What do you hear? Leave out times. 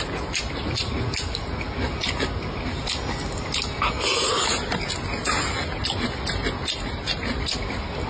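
Close-up eating sounds of a man chewing hotpot food: many small wet mouth clicks and smacks throughout.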